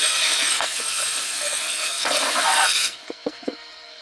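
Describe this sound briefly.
Stick vacuum running: a loud, steady rushing hiss with a thin high whine.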